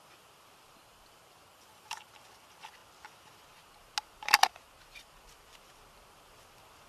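Scattered light clicks and taps of handling a knife and a crusty bread loaf on a wooden cutting board, with a quick cluster of crisp clicks a little before four and a half seconds in as the loudest sound; otherwise quiet.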